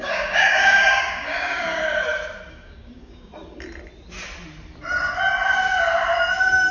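A rooster crowing twice, each crow lasting two to three seconds; the second ends on a long held note.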